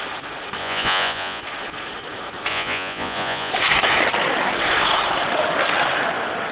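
Ice hockey play: sharp clacks of sticks on the puck and ice, the loudest about half a second in, with skate blades scraping on the ice. From about three seconds in, a steady scraping hiss builds and holds.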